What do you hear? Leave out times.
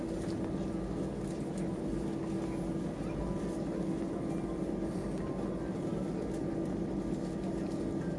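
Cabin noise of an Airbus A320 heard from a seat over the wing while it taxis at low engine power. It is a steady hum with a held mid-low tone and a low rumble, with no spool-up.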